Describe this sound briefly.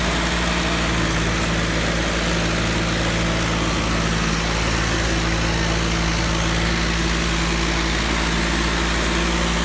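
John Deere 5310's three-cylinder diesel engine running steadily, heard up close.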